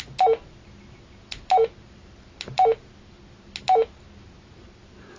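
Baofeng UV-5R handheld transceiver's key beep, four times about a second apart as the down arrow is pressed, each beep a short two-note tone stepping down in pitch with a faint key click just before it. Each beep marks one 2.5 kHz step down in the tuned frequency.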